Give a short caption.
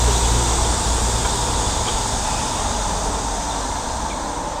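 Insects calling in a summer garden, a steady high-pitched hiss over a low background rumble.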